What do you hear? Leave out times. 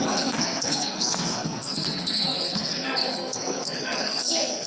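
Sounds of a basketball game in play: a ball bouncing on the court among players' voices.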